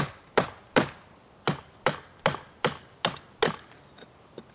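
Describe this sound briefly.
Hatchet chopping into an upright hardwood stick, hewing chips off a fork blank.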